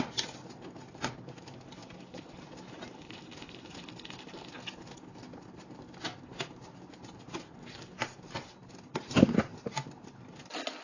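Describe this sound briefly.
Metal spoon stirring a thick cream sauce in a stainless steel skillet, clicking and scraping irregularly against the pan over a steady hiss of cooking.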